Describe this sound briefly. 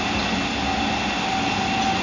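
Running sound inside a Nagoya Municipal Subway 6000-series car with its original Toshiba GTO-VVVF inverter and traction motors: wheel and track rumble under a steady whine that slowly rises in pitch.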